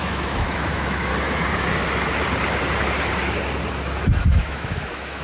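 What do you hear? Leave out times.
Creek water running steadily, an even rushing sound.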